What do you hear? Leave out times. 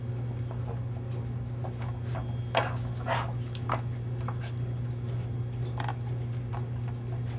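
Shetland sheepdog sniffing and nosing at a Nina Ottosson Dog Tornado plastic puzzle toy in short, scattered bursts, with occasional sharp clicks and knocks from the plastic as it shifts. A steady low hum runs underneath.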